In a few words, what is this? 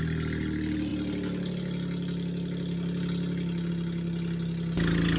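van engine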